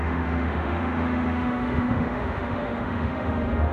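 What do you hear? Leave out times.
Highway traffic going by: a steady low rumble.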